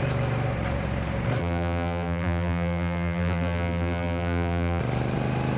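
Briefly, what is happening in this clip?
Triumph Speed Twin 900's parallel-twin engine running under way on the road, its pitch rising and falling with the throttle.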